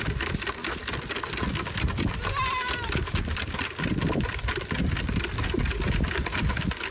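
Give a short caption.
Goat kids bleating.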